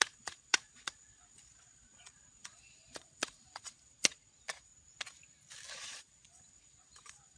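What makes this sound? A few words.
wood chopping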